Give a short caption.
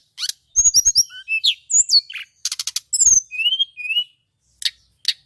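Male hill blue flycatcher (tledekan gunung) singing loudly and at length: a fast, varied string of short whistled notes and trills with rapid ticking runs, broken only by brief pauses.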